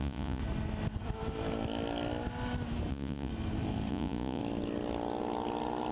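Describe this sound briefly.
Kawasaki ZX-10R's inline-four engine running hard at road speed, heard from onboard over heavy wind rush on the microphone. The engine note sags and climbs gently, with several stretches of rising pitch as the throttle is opened.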